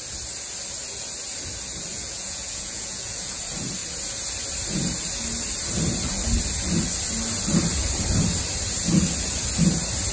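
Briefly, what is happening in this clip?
Steam locomotive pulling away with its train.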